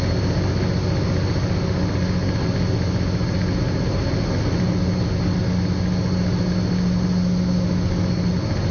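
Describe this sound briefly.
Diesel-electric locomotive engine running steadily: a constant low drone that holds the same pitch throughout, with a thin steady whine above it.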